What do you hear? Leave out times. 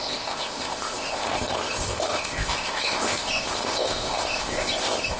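White rhinos cropping grass: irregular tearing and crunching bites as they pull up mouthfuls.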